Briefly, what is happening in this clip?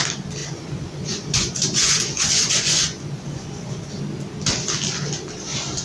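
Hands shaping a raw ground-beef mixture into patties, patting and squeezing it, heard as three short bursts of soft crackling, over a faint steady hum.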